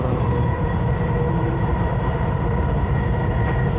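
Dubai Metro electric train running along its elevated track, heard from inside the carriage: a steady rumble with a thin, steady whine over it.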